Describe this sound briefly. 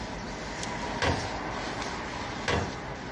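Scissor jack being cranked to raise a car.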